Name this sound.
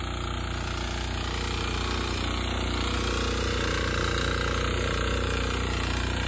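power tiller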